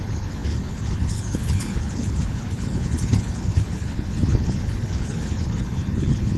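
Indian Railways passenger train in motion, heard from its open coach door: a steady low rumble with wind buffeting the microphone.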